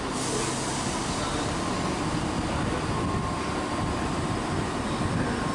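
Transport for Wales Class 769 bi-mode unit running on its diesel generator engines: a steady, loud rumble. A thin steady whine joins about one and a half seconds in.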